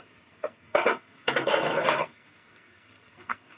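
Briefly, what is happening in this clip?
Metal spatula scraping and knocking against a metal karahi while stirring fried fish and greens: scattered clinks.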